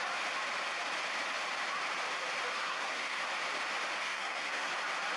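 Heavy rain pouring down steadily on a station platform and tracks, a dense, even hiss.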